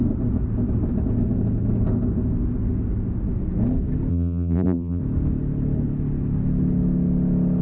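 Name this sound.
car engine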